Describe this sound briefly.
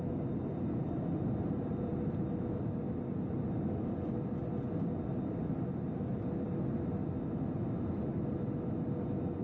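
Cabin noise inside an Airbus A320-214 on final approach with flaps down: a steady rumble of airflow and its CFM56-5B turbofan engines, heard beside the engine, with a steady mid-pitched hum running through it.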